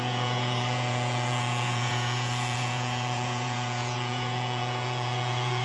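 Backpack mist duster blower's small two-stroke engine running steadily at high throttle, blowing granular fertilizer. The engine holds one unchanging pitch throughout.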